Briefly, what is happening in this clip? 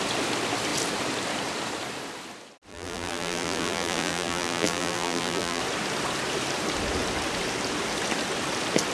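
A small shallow stream running over stones, making a steady watery rush.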